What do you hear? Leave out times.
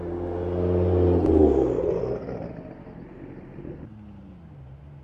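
Modified cars driving past one after another and accelerating away, each engine note climbing in pitch as it revs.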